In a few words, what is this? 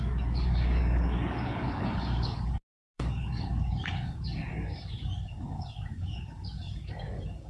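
bird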